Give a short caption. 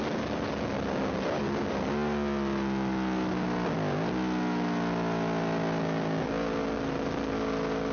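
Motorcycle engine heard up close from on board, its revs falling as it slows for corners and climbing again through the gears, with short breaks at the gear changes. A rushing noise of wind runs under it.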